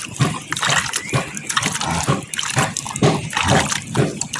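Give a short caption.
A cow being milked by hand: quick, repeated squirts of milk splashing into a vessel. It gets louder.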